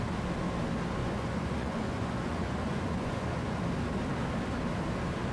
Soundscapes > Urban
AMBNaut-Summer Fort Morgan Ferry Stern Engines Afternoon QCF Gulf Shores Alabama Zoom H1n
Near the stern of the ferry between Dauphin Island and Fort Morgan, Alabama. Summer late afternoon, engines, seagulls, wind.
ferry, engine, ship, diesel, field-recording